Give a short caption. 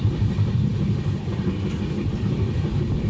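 Passenger train coach running at speed, heard from an open doorway: a loud, steady rumble of wheels on rails with a rushing hiss.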